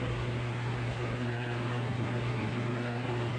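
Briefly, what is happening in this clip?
Steady low hum with an even hiss throughout: room tone, with nothing else happening.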